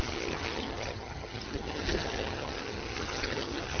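Choppy, wind-driven lake waves splashing and washing around a person's legs among shoreline rocks, a steady rush of water with a low rumble of wind on the microphone.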